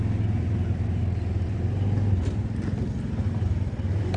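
Motorcycle engine running steadily while riding, heard from on the bike. The engine note eases briefly a little past halfway, and a few sharp knocks come near the end as the bike runs onto a rough, potholed road.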